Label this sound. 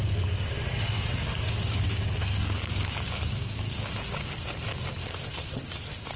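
knife cutting fruit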